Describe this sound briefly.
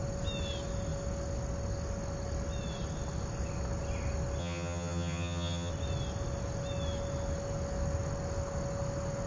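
A distant Whelen outdoor warning siren holding one steady tone, faint and gently swelling and fading, over a steady chorus of crickets and insects. Groups of short falling chirps come and go throughout.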